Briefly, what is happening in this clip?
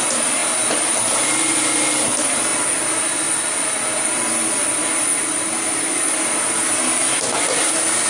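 Makita DVC560 cordless upright vacuum cleaner, with a brushed motor on two 18 V batteries and its dust bag a bit full, running steadily with a high whine as it is pushed back and forth over a rug and a laminate floor. Occasional faint clicks sound over it.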